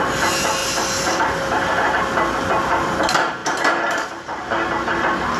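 Mechanical punch press and other factory machinery running with a steady clatter, and a few sharp strikes about three to four seconds in as the press works.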